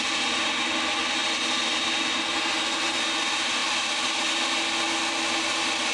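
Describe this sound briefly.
Boeing 787-8's GE GEnx-1B turbofans running at taxi power as the airliner taxis, a steady whine of several held tones over a rushing hiss.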